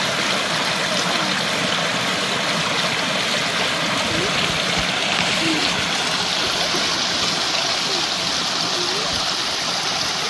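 Small woodland stream running over rocks and little drops, a steady rush of water with bubbling gurgles scattered through it.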